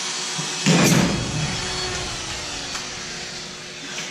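A drywall sheet being forced into place around a door frame: scraping against the framing, then a loud thud about a second in that dies away slowly over the next few seconds.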